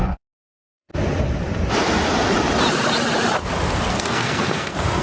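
Steady rush of a fast river running high in spring runoff, an even wash of noise that starts after a brief silence near the start.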